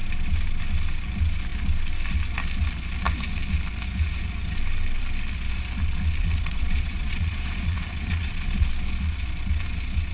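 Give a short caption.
Black Audi A4 B6 rolling slowly, heard from a camera fixed on the outside of the front wing beside the wheel: a steady deep rumble of tyre, engine and wind noise on the microphone.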